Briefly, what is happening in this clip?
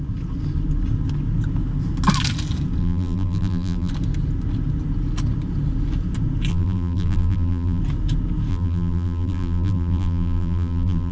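Steady low rumble of a pickup truck's engine idling, heard from inside the cab.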